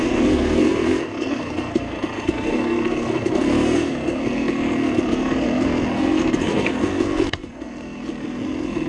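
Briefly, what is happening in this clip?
Yamaha YZ250X two-stroke dirt bike engine under hard riding, its revs rising and falling with the throttle through the turns.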